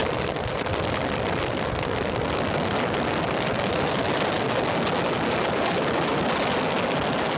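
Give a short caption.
Onboard sound of a Peugeot racing prototype at speed: the engine running loud and steady, mixed with wind buffeting the microphone.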